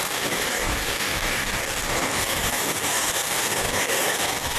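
Chicken breast sizzling in a frying pan, a steady crackling hiss that swells a little about three seconds in. The heat has just been turned off, and the pan's leftover heat keeps the chicken frying.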